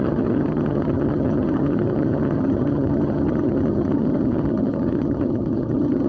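Soyuz rocket's first stage, four strap-on boosters and the core engine, burning during the climb after liftoff: a steady, unbroken rumble.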